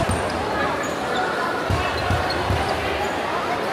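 Basketball bouncing on a hardwood court: three quick bounces about two seconds in, over the murmur of the arena crowd.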